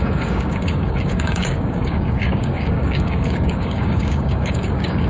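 Two cats crunching dry kibble: scattered small crunchy clicks, with one sharper click about a second in, over a steady low background rumble.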